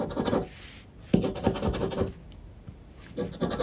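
Round scratcher disc scraping the coating off a Scrabble Cashword scratch card in faint bursts of quick strokes. There are two bursts about a second each, then a pause of about a second before the scratching starts again near the end.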